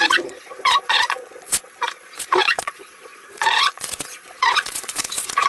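Wire being cut and bent by hand: a string of short, irregular scrapes and clicks.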